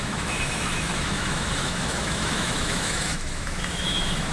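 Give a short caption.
Steady noise of traffic on a rain-flooded street: vehicles and motorbikes moving through standing water.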